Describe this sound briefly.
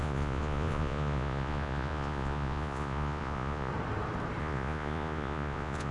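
Steady rumble of road traffic crossing the highway bridge overhead, a constant low drone without pauses.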